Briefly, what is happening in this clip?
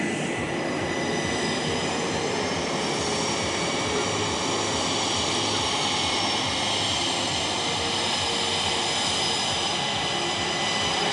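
F/A-18E/F Super Hornets' twin GE F414 turbofan engines at taxi power, a steady loud rush with a high whine, as the jets taxi past one after another.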